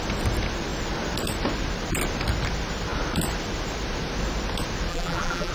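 A computer mouse clicking about four times, short sharp clicks spaced a second or so apart, over a steady low hiss.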